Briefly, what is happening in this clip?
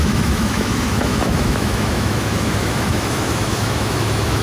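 Heavy rain pouring steadily onto paving and grass, with a low rumble underneath.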